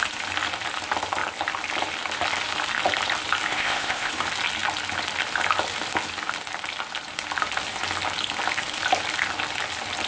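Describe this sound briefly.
Batter-coated ivy gourd slices deep-frying in hot oil: a steady, dense sizzle full of fine crackles. The oil is still bubbling hard, the sign of a batch still giving off moisture and not yet crisp.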